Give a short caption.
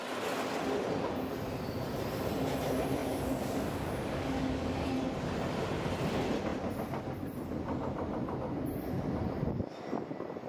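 A train rolling past, wheels clattering over the rail joints, with high wheel squeal in short spells. A steady hum runs under it for most of the time.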